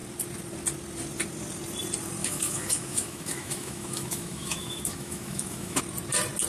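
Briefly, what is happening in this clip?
Close-up eating sounds of rice and curry eaten by hand.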